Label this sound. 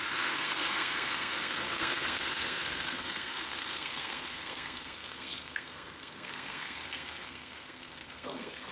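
sizzling eggs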